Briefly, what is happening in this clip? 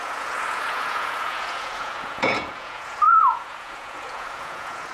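Spaghetti sizzling in a frying pan of hot rendered guanciale fat and olive oil as it is tossed with tongs and a wooden spoon, the hiss easing off gradually.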